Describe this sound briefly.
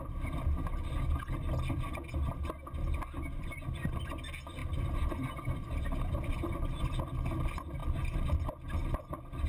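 2011 long-travel Chevrolet Silverado driving fast on a dirt road, heard at a camera under the front end: loud, steady wind buffeting and tyre rumble on dirt, with frequent knocks and rattles from the suspension and gravel.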